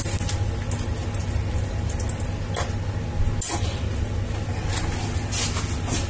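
Crisp lettuce leaves being handled and pulled from a head, giving a few rustles and crunches, with a sharp click about two and a half seconds in and a louder crackling snap just after, over a low steady hum.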